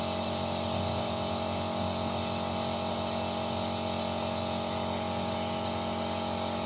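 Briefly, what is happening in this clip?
Steady machine hum with a high air hiss from the carbon-cleaning rig, a hanging canister of Carbon Cleaner fluid on a compressed-air hose feeding into a car engine.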